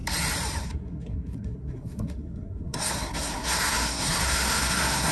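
DeWalt cordless drill run in reverse with a quarter-inch bit against fiberglass, scuffing the start of a hole so the fiberglass doesn't chip. A short run at the start, then a louder, longer run from about two and a half seconds in that stops just before the end.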